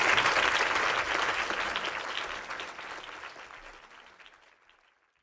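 An audience applauding, the clapping dense at first and dying away to nothing about four seconds in.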